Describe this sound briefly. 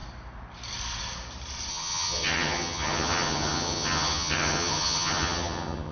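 Overhead chain hoist being worked by hand.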